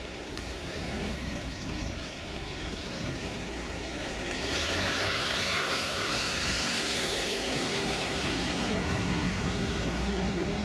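A motor scooter passes close by, loud for a few seconds from about the middle, its engine note rising and then falling as it goes past. Steady street traffic runs underneath.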